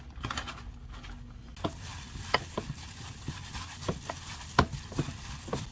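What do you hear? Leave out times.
Disposable plastic food-prep gloves crinkling and rustling as hands press sticky rice into fried tofu pouches and shape rice balls.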